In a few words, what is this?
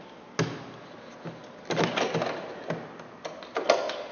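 metal hook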